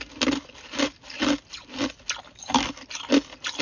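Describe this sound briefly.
Chunks of hard ice being bitten and chewed close to the microphone: a continuous run of sharp, crisp crunches.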